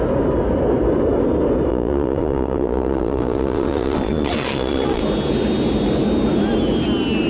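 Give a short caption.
Jet airliner landing.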